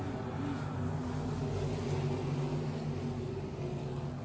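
IMCA stock cars racing past with their V8 engines running, the engine sound swelling to its loudest about halfway through and then easing off.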